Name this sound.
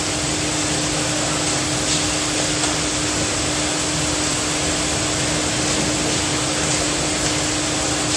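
metal parts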